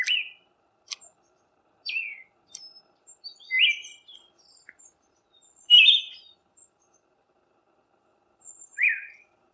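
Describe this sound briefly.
Male Siberian thrush singing.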